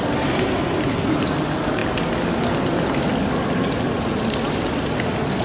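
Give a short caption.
Fountain water spraying from a bronze sculpture and splashing into its pool, a steady rushing patter.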